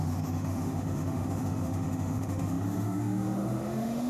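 Two drag cars launching off the line side by side and accelerating hard down the strip, their engines at full throttle, with the pitch climbing near the end.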